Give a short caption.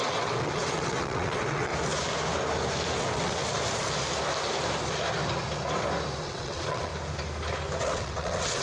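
Hitachi hydraulic excavator's diesel engine running under load as its bucket tears into a building wall, with constant crunching and clattering of breaking and falling debris.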